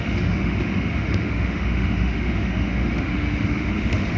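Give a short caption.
Automatic car wash heard from inside the car: cloth wash strips and brushes scrubbing over the glass and water spraying on it, over a steady low rumble of the wash machinery.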